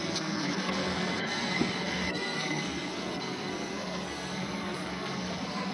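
Class 379 Electrostar electric multiple unit running past alongside the platform: steady rumble of wheels on rail with a steady low hum underneath.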